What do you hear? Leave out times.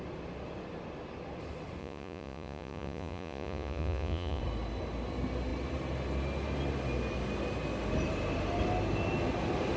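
Hong Kong electric double-decker tram pulling away and picking up speed: its traction motors whine in a slowly rising pitch over the rumble of steel wheels on the rails.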